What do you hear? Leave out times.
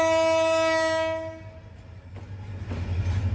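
Diesel locomotive hauling an oil tanker train out of the station, its engine running with a steady low throb as it pulls slowly past.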